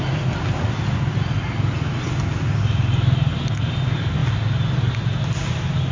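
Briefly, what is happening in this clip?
Steady low mechanical hum with an even hiss over it, like a running motor, and a few faint ticks.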